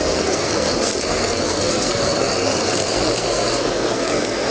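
Handheld gas kitchen torch burning with a steady, continuous rushing noise as its flame sears sushi.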